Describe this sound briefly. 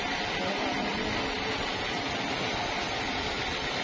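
Band sawmill blade ripping lengthwise through a waru gombong log, with a steady high whine over the machine's running noise.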